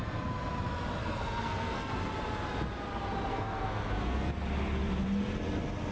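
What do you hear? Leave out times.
Fire engine's Federal Q mechanical siren wailing as the truck approaches.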